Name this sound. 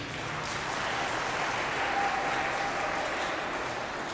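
applause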